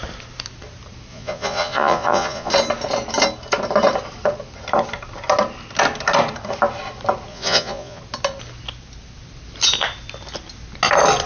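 Light metallic clinks and knocks of aluminum robot-chassis channel, brackets and small socket-head screws being handled and fastened with a hex key. The taps are irregular and scattered, with a louder clatter near the end.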